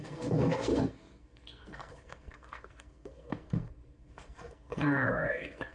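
Light clicks and rustles of a cardboard box of hockey card packs being opened and the foil packs lifted out, with a short rustle in the first second. A brief wordless vocal sound comes a little after five seconds.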